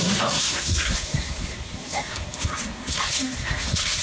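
Bernese Mountain dog giving short high whimpers at the start, followed by scattered low thumps with one sharper knock about a second in.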